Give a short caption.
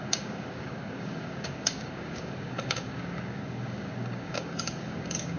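Scattered sharp metallic clicks of a wrench as the engine cover bolts are double-checked for tightness.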